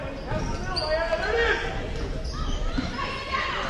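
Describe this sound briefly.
Basketball dribbling on a hardwood gym floor with players' and spectators' voices echoing in the gym.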